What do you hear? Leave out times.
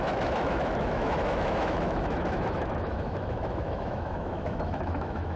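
Freight cars of a passing Norfolk Southern mixed freight train (covered hoppers, tank cars and lumber-loaded centerbeam flatcars) rolling by close at speed.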